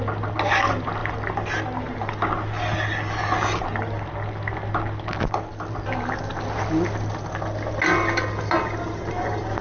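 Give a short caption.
A metal spoon stirring and clinking in a pan of kofta curry.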